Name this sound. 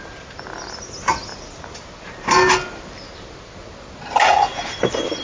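kitchen utensils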